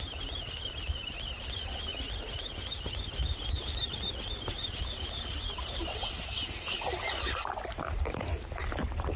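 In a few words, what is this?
fishing reel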